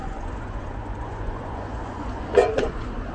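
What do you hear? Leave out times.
Steady low rumble of wind on the microphone and tyres rolling while riding an electric bike.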